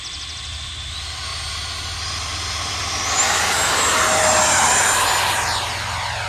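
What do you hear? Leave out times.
Freewing Avanti's 12-blade 80mm electric ducted fan whining at takeoff power during its takeoff run.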